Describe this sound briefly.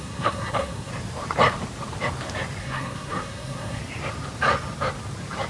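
Golden retriever panting softly while it sniffs at a crab.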